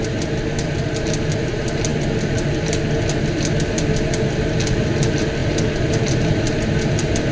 Kelmė, Lithuania, ventilation
local cultural center: ventilation hole
Kelmės rajono savivaldybė, Šiaulių apskritis, Lietuva